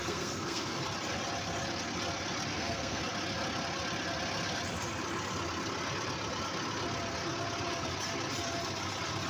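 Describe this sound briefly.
Farm tractor's diesel engine running steadily while the tractor is driven, heard up close from the driver's seat.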